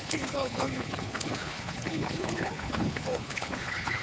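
Indistinct voices of people talking, with a runner's footsteps on a gravel path giving short irregular thuds.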